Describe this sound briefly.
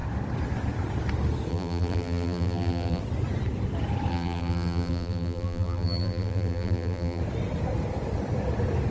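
Street traffic: a steady low rumble of passing cars and motorized tricycles running by.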